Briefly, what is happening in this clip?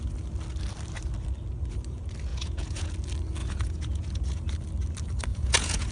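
Small handling noises: plastic packets crinkling and tearing, and light clicks of a spoon and cup.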